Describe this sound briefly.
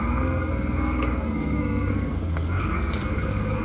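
Rock crawler's engine working on a trail, its revs rising and falling repeatedly over a steady deep rumble.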